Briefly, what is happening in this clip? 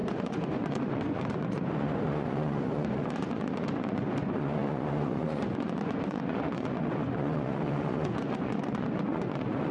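Fireworks finale barrage: many aerial shells bursting in rapid succession, a loud, unbroken rumble of bangs and crackle with no pause.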